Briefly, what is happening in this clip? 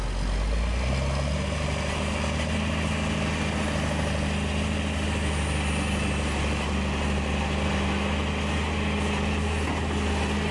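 John Deere 672B motor grader's diesel engine running steadily under load.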